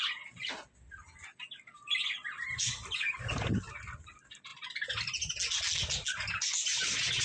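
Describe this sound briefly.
A flock of budgerigars chattering and chirping in bursts, with short quieter gaps between them.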